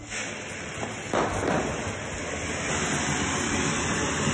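Ground spark-fountain firework lit and catching: a fizzing hiss starts almost at once, two sharp cracks come about one and a half seconds in, and the hiss grows louder about three seconds in and holds steady as the fountain sprays its sparks.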